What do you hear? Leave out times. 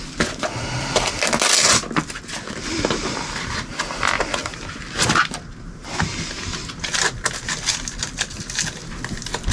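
Crinkling, rustling and ripping handling noises with a few sharp clicks.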